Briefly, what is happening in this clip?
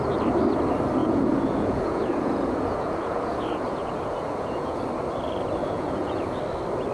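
Distant jet engines of a Boeing 737-800 at low taxi power, a steady hum as the airliner taxis and turns onto the runway, with small birds chirping faintly above it.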